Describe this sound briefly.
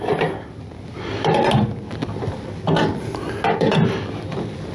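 Old scissor jack being cranked up by hand: irregular metallic clinks and knocks, coming in short clusters, as it lifts a motorcycle's rear end.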